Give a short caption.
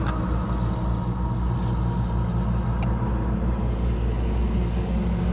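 An engine running steadily at an even speed, loud and unchanging.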